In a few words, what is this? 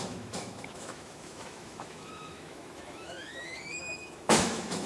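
knock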